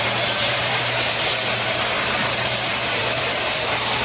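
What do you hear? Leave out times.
Shower running: a steady hiss of water spray, with a low hum underneath.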